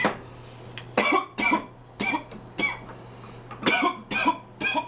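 A man coughing hard and repeatedly, about eight coughs in irregular clusters, after inhaling a dab of cannabis concentrate (butter) from a glass rig.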